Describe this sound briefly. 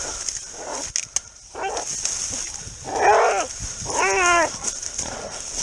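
Wild pig squealing in several short, wavering cries while a catch dog holds it by the head, over a steady high hiss.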